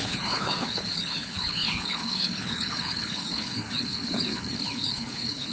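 Insects chirping in a steady high-pitched chorus, over a low background rumble, with a few faint short chirps on top.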